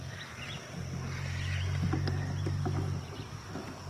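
Outdoor garden ambience: a steady high insect drone, a low hum that grows louder in the middle and then fades, and a few faint bird chirps and small rustling ticks.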